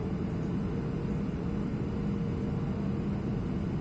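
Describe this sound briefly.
Steady cabin noise inside a Boeing 737-800 on final approach, heard over the wing: the rush of airflow and the CFM56-7B turbofan engines, with a low hum.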